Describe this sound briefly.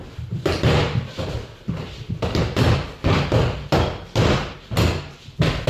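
Fists punching a freestanding reflex punching ball on a springy stem: sharp thudding hits in quick bursts of two to four.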